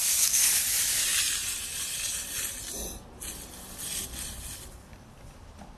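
Thin plastic bag crumpled in the hands, a dry crinkling that fades away about one to two seconds in.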